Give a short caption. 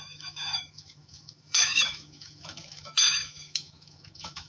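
Metal spoons clinking and scraping against a ceramic bowl as cut okra is tossed in a spice mix.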